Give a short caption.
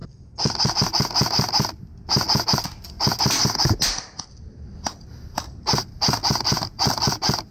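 Airsoft rifle firing.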